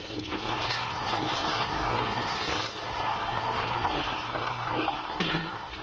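Tap water running into a steel bowl of boiled noodles in a sink, rinsing them; the flow drops away with a knock about five seconds in.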